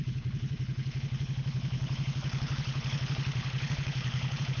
Sound effects > Other mechanisms, engines, machines
puhelin clip prätkä (4)
Description (Motorcycle) "Motorcycle Idling: distinctive clicking of desmodromic valves, moving pistons, rhythmic thumping exhaust. High-detail engine textures recorded from close proximity. Captured with a OnePlus Nord 3 in Klaukkala. The motorcycle recorded was a Ducati Supersport 2019."
Ducati, Motorcycle, Supersport